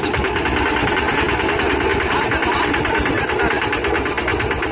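Small engine of a rail motor trolley running faintly with a fast, even ticking beat over a low rumble.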